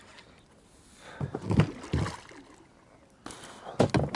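Water splashing and sloshing in two short bouts, about one and a half seconds in and again about three and a half seconds in.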